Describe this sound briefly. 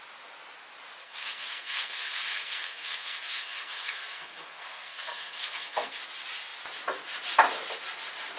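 A cloth is being wiped back and forth across a wooden shelf, making repeated rubbing strokes in several spells.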